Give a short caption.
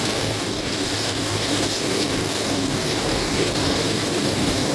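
Heavy rain pelting a moving car's roof and windshield, heard from inside the car, over the low rumble of the car and its tyres on the wet road.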